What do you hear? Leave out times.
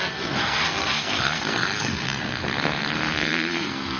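Motocross dirt-bike engines revving, the pitch rising and falling over and over as the bikes race round the track.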